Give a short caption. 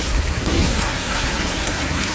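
Steady hiss of rain with low rumbles of thunder.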